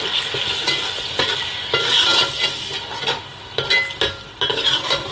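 A steel spoon scrapes and clinks against a metal cooking pot, stirring a thick onion, yogurt and tomato paste that sizzles in hot oil. The paste has just gone into the oil and is being fried. One strike about four seconds in rings briefly.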